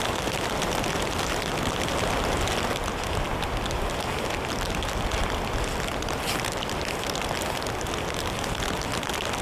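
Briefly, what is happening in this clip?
Sleet falling and pattering steadily in many fine ticks.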